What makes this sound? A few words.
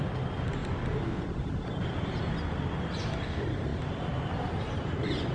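outdoor ambience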